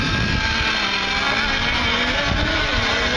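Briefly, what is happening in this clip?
Several 1/8-scale radio-controlled racing boats running flat out on the water. Their high-revving motors whine together, each pitch rising and falling as the boats pass and turn.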